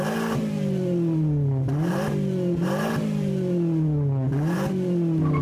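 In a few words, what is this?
car exhaust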